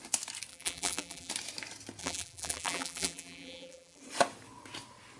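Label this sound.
foil wrapper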